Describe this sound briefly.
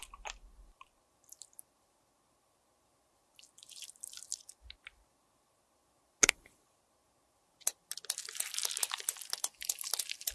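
Small plastic lip-tint and liquid-blush tubes handled and their caps twisted by fingers in rubber finger cots: scattered sharp clicks and light scrapes.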